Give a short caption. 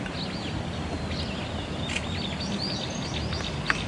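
Outdoor ambience: small birds chirping now and then over a low steady background murmur, with a few faint sharp clicks.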